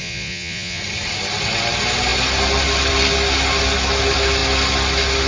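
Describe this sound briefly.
Three small electric motors driving a fan through rubber-band belts, whirring.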